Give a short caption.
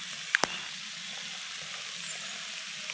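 Steady light hiss of rain outdoors.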